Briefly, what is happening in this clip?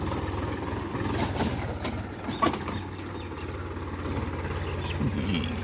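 Powertrac Euro 50 tractor's three-cylinder diesel engine running steadily while the tractor drives.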